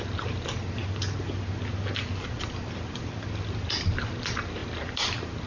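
Chewing with scattered wet mouth clicks and lip smacks, the loudest one a little after four and a half seconds in.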